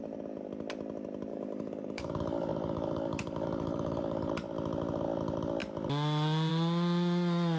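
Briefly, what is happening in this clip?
Chainsaw cutting into the base of a large tree to fell it: the engine runs steadily under load in the cut, and in three stretches its pitch swings up and down again and again as the saw works the cut.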